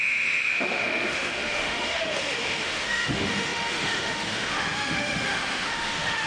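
Ice rink's end-of-period horn sounding a steady high tone that stops about a second in, marking the end of the period. After it comes a hubbub of spectators' voices in the arena.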